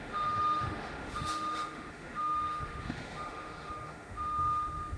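Vehicle reversing alarm beeping, one steady high tone repeating about once a second, five beeps in a row.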